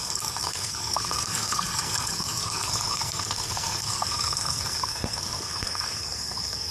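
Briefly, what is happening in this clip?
Spring water trickling over rocks into a shallow pool.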